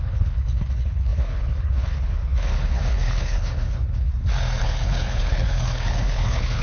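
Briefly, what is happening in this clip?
Engine and exhaust of a 1970s Chevrolet donk rumbling deeply as it rolls past.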